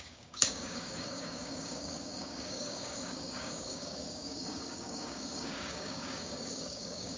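A small handheld torch clicks alight about half a second in, then its flame hisses steadily as it is passed over wet acrylic pour paint.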